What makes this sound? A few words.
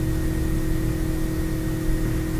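keyboard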